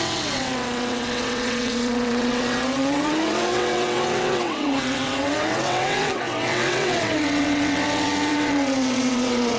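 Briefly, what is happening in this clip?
Car engines revving hard during tyre-spinning burnouts. For about half the time one engine's pitch swings up and down in waves.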